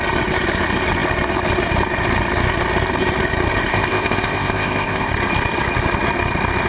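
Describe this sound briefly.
Kubota tractor's diesel engine running steadily while it drives and pulls a rotary cutter (bush hog) through the grass; one even, unbroken engine-and-blade sound with no change in speed.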